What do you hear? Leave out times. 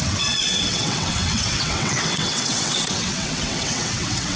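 Outdoor ambience: a steady low rumble.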